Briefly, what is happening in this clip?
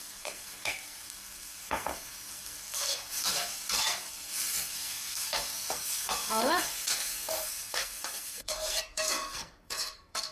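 Tomato and egg stir-frying in a steel wok: a steady sizzle with the metal spatula scraping and knocking against the pan.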